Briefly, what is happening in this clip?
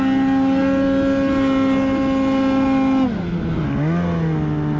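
Polaris two-stroke mountain snowmobile engine running under throttle. Its pitch rises and falls in quick throttle blips a few times, with steadier stretches of held throttle between.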